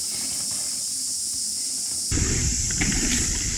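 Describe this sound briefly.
Mountain bike riding along a dirt forest trail, heard as rumbling wind and rattle on the camera's microphone with scattered knocks, over a steady high-pitched hiss.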